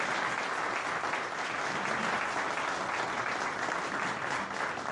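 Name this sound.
applause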